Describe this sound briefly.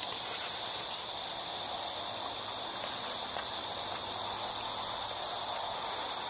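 Steady, high-pitched insect chorus chirring without a break.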